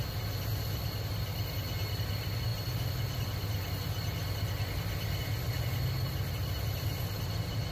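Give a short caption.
EMD SW1500 switcher locomotive's 12-cylinder diesel running steadily with a low rumble as it pulls a cut of tank cars at low speed.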